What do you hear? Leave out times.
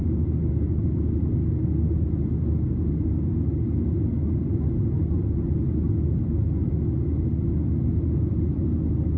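Boeing 737-800 jet engines and airflow heard inside the passenger cabin as a steady deep rumble, with faint steady hums at a few higher pitches, typical of the climb after takeoff.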